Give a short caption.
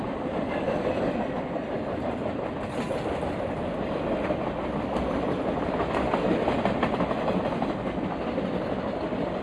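Norfolk Southern RoadRailer train rolling past, its highway trailers carried on rail bogies: the steel wheels rumble and clatter steadily on the rails, gently swelling and easing in loudness.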